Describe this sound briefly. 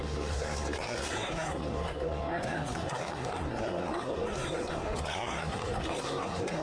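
Indistinct, overlapping voices that cannot be made out, over a steady low hum.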